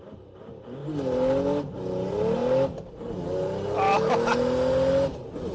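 Mercedes OM606 3.0-litre straight-six turbo diesel at full throttle from a standstill, revving up hard through a manual gearbox. Its note climbs, drops at a gear change about two and a half seconds in, climbs again, and drops at a second change near the end.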